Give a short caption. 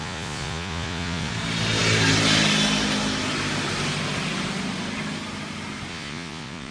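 Street traffic: engines and tyres of passing vehicles.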